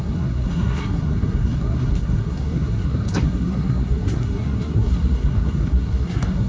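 Steady low rumble of an Airbus A330-300's cabin on the ground, with a few short clicks and knocks.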